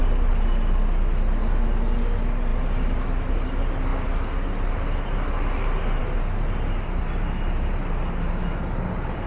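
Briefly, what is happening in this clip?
Traffic on a busy city street: a steady rumble of buses and cars going by.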